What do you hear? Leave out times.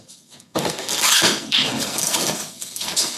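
Someone rummaging through a handbag.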